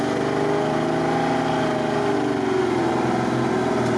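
Lada Niva's engine running under load as the off-road-modified SUV crawls up a muddy slope, its pitch wavering up and down as the driver works the throttle.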